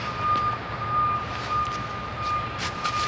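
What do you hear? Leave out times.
A vehicle's reversing alarm beeping, a single steady high pitch repeating in short beeps, over the low rumble of traffic.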